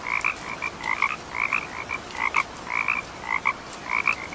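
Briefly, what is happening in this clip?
A chorus of frogs calling.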